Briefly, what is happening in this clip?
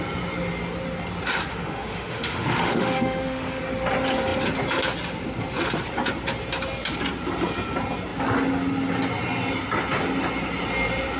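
Sumitomo hydraulic excavator at work.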